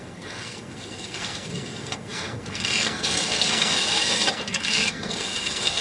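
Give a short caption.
Telephone-box rotary dial turned and whirring back, digit after digit, in a series of rasping runs with short gaps.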